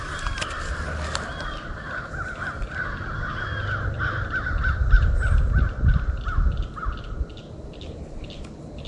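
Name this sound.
crow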